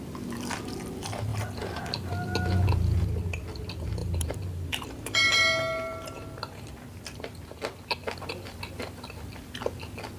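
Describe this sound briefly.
Close-up chewing of crispy battered fried mushrooms with chili sambal: crunching bites and chewing.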